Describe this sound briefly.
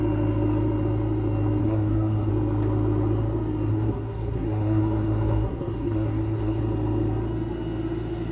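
JCB 3DX backhoe loader's diesel engine running steadily under load while the rear backhoe digs and lifts soil. Its level dips slightly now and then.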